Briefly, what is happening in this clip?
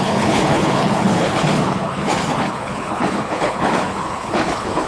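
HO scale model freight train, led by an EMD GP38-2 locomotive, rolling along the track: its wheels click over the rail joints above a steady low hum.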